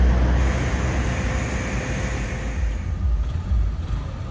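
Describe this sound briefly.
Road traffic going by.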